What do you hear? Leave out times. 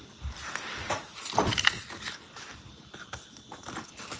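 Paper cut-outs rustling and crinkling as they are handled, in irregular bursts.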